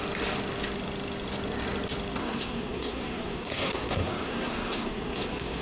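Stainless steel spring-lever ice cream scoop scraping and clicking against a stainless steel mixing bowl while scooping cookie dough: scattered light clicks and scrapes, thickest a little before the middle, over a faint steady hum.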